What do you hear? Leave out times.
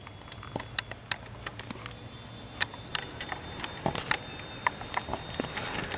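CSX coal hopper cars rolling slowly past.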